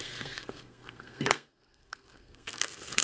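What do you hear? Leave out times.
Plastic shrink wrap on a sealed trading-card box being slit with a pen and torn off, in short irregular rips and crinkles.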